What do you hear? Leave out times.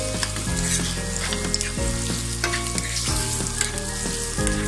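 Sliced onions frying in hot mustard oil in a non-stick wok: a steady sizzle, with frequent clicks and scrapes of a wooden spatula on the pan as they are stirred.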